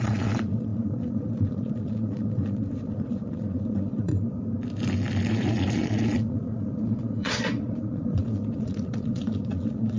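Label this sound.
whisk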